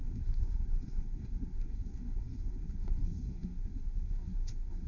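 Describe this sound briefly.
2001 Chevrolet Silverado 2500 pickup truck being driven: a steady low engine drone with road rumble.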